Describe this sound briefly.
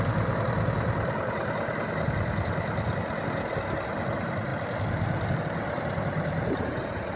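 Scania 164 V8 diesel truck engine idling steadily through a loud exhaust.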